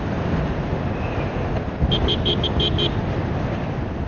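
Steady road and traffic rumble from a moving vehicle, with a horn sounded in about six quick short toots around the middle.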